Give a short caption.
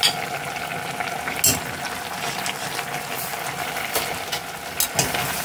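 Spicy rockfish stew bubbling in a stainless steel pot as a metal ladle scoops it out.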